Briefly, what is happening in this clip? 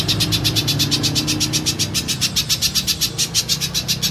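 Little spiderhunter singing hard.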